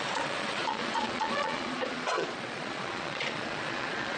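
Cleaver knocks on a wooden chopping block as roasted meat is cut: about seven irregular strokes in the first two and a half seconds and one more later, over a steady hiss of street background.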